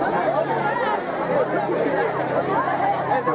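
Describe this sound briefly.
Crowd of teenagers chattering, many voices talking at once with no single voice standing out, over a steady low hum.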